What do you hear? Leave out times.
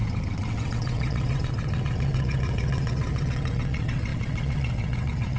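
A 1962 Ford Country Sedan station wagon's engine idling steadily.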